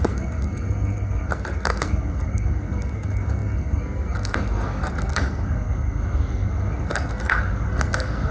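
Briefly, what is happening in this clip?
A shikra's beak tearing and plucking at a pigeon carcass: scattered sharp clicks and snips at irregular intervals.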